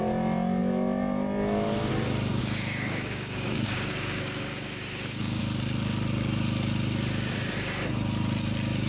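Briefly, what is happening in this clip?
Pressure washer motor and pump running steadily while a foam cannon sprays soap foam, with a hiss that swells and drops as the trigger is squeezed and released; the washer is running lazily, low on pressure.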